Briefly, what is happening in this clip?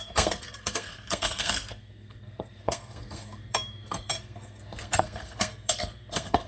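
Hand-cranked stainless-steel food mill grinding cherry tomatoes through its perforated disc, its blade pressed and worked back and forth. It makes a continual irregular run of metallic scraping, clicking and clinking against the metal mill and bowl.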